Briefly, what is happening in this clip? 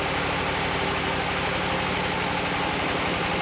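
Band sawmill running steadily, its blade cutting lengthwise through a large agathis (damar) log: a loud, unbroken machine drone with the even noise of sawing.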